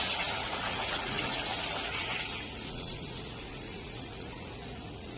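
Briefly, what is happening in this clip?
Urad dal papad deep-frying in hot oil in a metal kadai.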